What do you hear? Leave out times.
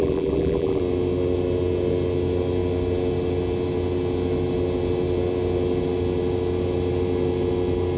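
Steady drone of a Boeing 717-200's Rolls-Royce BR715 turbofan engines: a strong low hum with several steady tones above it, unchanging throughout.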